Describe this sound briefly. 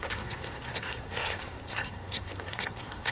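Small scissors snipping the fur between a dog's paw pads: a string of faint, irregular clicks.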